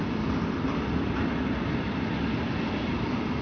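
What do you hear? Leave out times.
A train moving slowly along the tracks, heard from on board: a steady running rumble.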